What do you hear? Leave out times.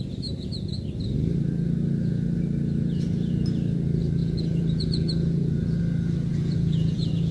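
Birds chirping in short repeated runs of notes.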